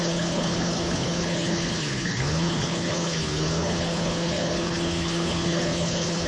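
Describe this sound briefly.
Stihl KM 90 R KombiMotor's 4-MIX engine driving an articulating hedge trimmer's reciprocating blades through a hedge.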